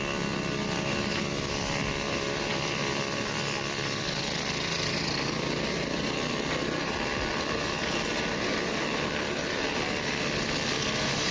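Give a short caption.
Road traffic heard from a moving bicycle: motor vehicle engines running close by, with wind rumbling on the microphone.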